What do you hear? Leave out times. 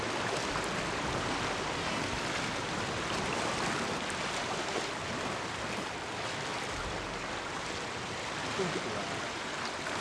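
Sea waves washing against shoreline rocks, mixed with wind buffeting the microphone: a steady, even rush.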